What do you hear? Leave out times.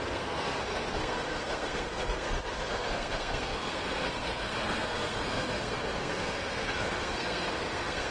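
Union Pacific frac sand freight train rolling past.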